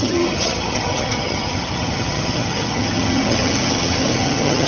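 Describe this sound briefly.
Hitachi cash deposit ATM's banknote mechanism.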